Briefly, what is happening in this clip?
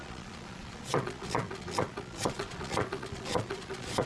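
Cleaver slicing an onion on a wooden chopping board.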